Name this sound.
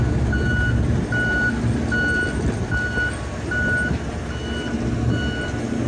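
reversing alarm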